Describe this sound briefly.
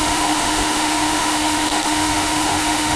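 Steady hiss with a constant electrical hum from a computer recording setup, and three short computer-mouse clicks spread through it.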